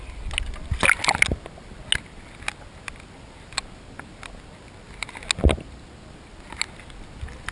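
Water slapping and knocking against a camera housing that bobs half-submerged at the surface beside a float: a quick cluster of sharp knocks about a second in, then single clicks every second or two, one with a duller thump just before the sixth second, over a faint low wash.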